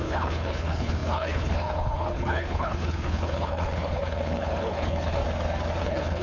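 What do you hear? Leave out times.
Steady, loud low machinery hum, with voices and some gliding pitched calls over it.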